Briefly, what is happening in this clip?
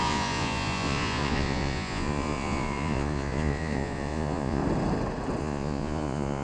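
Nitro RC helicopter (T-Rex 700N DFC with a YS 91SRX glow engine) running in flight, its engine whine rising and falling in pitch as it manoeuvres low and comes down to land.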